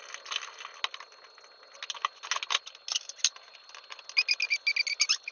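Coins and small hard objects from a clogged washing-machine drain clicking, clinking and rattling as they are handled, with a brief run of high squeaks about four seconds in.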